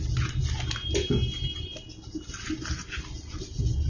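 Sheet paper rustling and crinkling in short, irregular bursts as a folded paper strip is handled and moved about.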